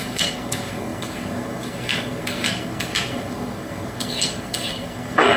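Short scraping strokes of a ceramic sharpening rod's edge across the curved blade of a Swiss Army knife's can opener, about a dozen passes in three quick bursts, honing the dull edge back. Near the end comes one louder ringing clink as the ceramic rod is set down on the table.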